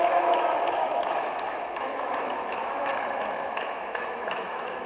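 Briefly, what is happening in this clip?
Players' voices shouting and calling across a large echoing sports hall during a softball game, with faint knocks throughout.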